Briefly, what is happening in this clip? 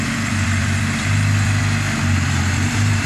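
A vehicle engine running under load, its pitch stepping up and down as it climbs a slippery track.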